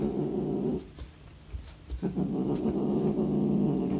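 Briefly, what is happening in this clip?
Scottish fold cats mating.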